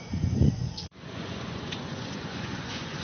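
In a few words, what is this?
traffic ambience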